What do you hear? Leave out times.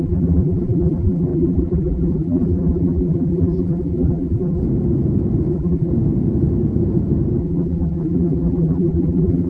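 Steady low rumble of a Boeing 737-800 in flight, heard inside the cabin: the CFM56-7B engines and the airflow, with a constant hum running through it.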